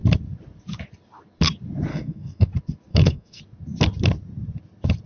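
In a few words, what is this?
clicks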